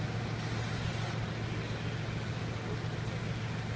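Bugatti Veyron Grand Sport Vitesse's quad-turbocharged W16 engine idling steadily with a deep, even hum.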